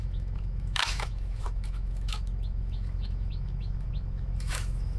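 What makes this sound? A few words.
snapping branches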